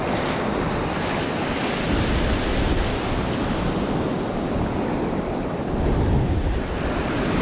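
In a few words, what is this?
ocean surf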